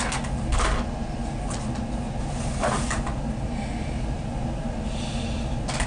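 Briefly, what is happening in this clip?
Hard plastic toy farm pieces clicking and knocking as they are handled and set down.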